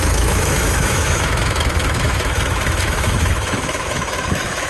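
Belarus tractor's diesel engine running steadily as it pulls a laser land leveller across the field, a low rumble that fades somewhat about three and a half seconds in.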